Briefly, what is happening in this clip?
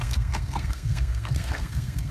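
Low, steady rumble on the microphone with many small scattered clicks and rustles.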